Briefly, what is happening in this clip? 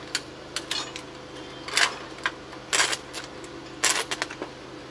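Irregular sharp metallic clicks and clinks, singly and in short clusters, as steel exhaust pipe pieces and a welding electrode knock against each other while the pipe is positioned for welding, over a steady faint hum.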